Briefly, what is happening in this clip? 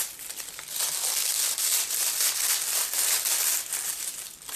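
Dried mint leaves crackling and crinkling as a hand strips them off their brittle stems, in repeated strokes with a few short pauses.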